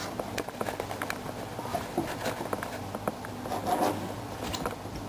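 A Border Collie puppy's paws and claws scrabbling and scratching on a fabric floor cushion and wooden floor, giving many short, irregular clicks and scrapes.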